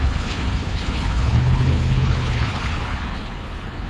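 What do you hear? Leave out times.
A car driving past on a wet, slushy street.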